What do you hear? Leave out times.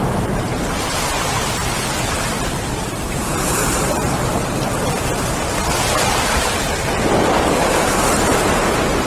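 Steady rushing noise of wind and water, swelling into louder whooshes several times.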